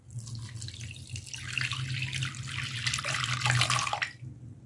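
Milk poured from a cup into a glass bowl: a steady splashing pour that grows louder as the bowl fills and stops a little after four seconds in.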